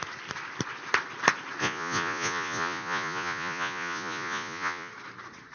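Audience applauding: many hands clapping at once, dying away near the end.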